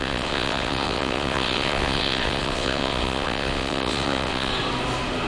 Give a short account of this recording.
In the station hall, lunar New Year, traffic sound, The train passed, Binaural recordings, Sony PCM D100+ Soundman OKM II